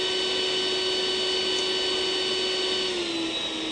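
Makita DVC260 36V brushless cordless backpack vacuum running steadily on its highest-suction normal mode with an even motor whine. About three seconds in, it switches down to its low-suction quiet mode and the pitch of the whine drops slightly.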